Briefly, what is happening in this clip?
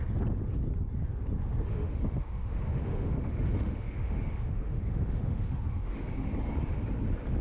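Wind rushing over a GoPro's microphone during a fast mountain-bike descent on a dirt trail, mixed with the rumble of knobby tyres on dirt and the bike's rattle, loud and steady.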